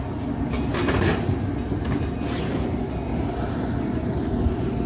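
Metal baking sheet clanking and scraping against the oven's wire rack as it is pulled out, with one sharp clank about a second in and a few lighter clicks, over a steady low hum.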